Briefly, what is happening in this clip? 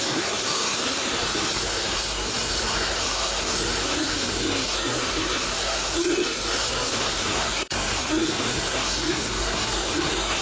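MIG welding arcs crackling and hissing steadily as two welders run beads along a steel I-beam.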